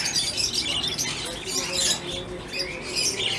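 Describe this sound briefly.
Many small cage birds chirping and twittering at once: a dense, unbroken mix of short, high calls.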